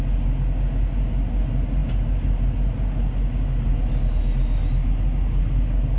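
Komatsu PC220-7 excavator's six-cylinder diesel engine running steadily at low throttle, heard from inside the cab, with the hydraulic pump briefly put under load about three and a half seconds in.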